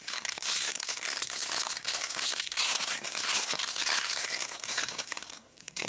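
Metallic foil wrapper of a 2006 Topps Bazooka baseball card pack crinkling and tearing as it is pulled open by hand. The crackling goes on for about five seconds, with a short, fainter rustle near the end.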